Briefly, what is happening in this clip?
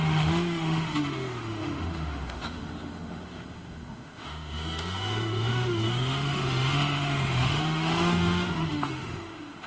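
Jeep YJ's engine revving hard under load on a steep climb, in four long surges whose pitch rises and falls, with quieter lulls between them.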